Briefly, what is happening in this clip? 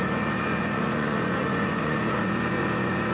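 Side-by-side UTV engine running at a steady speed while driving along a trail, with an even, unchanging engine note.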